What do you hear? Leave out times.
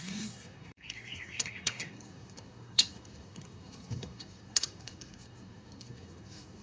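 Scattered metallic clanks and knocks as a car's rear brake drum is worked loose and pulled off the hub.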